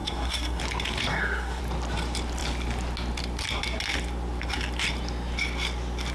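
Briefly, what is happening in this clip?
Fillet knife cutting through a yellowtail snapper on a wooden cutting board: scattered small clicks, taps and scrapes of the blade on the board and the fish, over a steady low hum.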